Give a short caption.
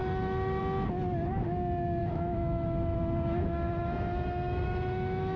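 F1000 open-wheel race car's 1000cc motorcycle engine at full racing speed, heard from the cockpit. The engine note climbs steadily through each gear and drops sharply at each gearchange, several times over.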